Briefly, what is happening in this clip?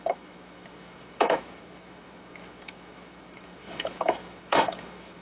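Computer mouse and keyboard clicking: scattered single clicks.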